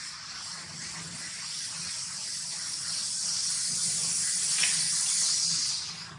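High, hissing insect chorus that swells over about six seconds and then fades near the end.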